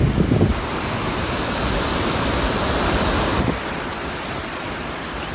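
Gulf surf breaking and washing up the shore, a steady hiss that swells and then drops away suddenly a little past halfway. Wind buffets the microphone with a low rumble in the first second.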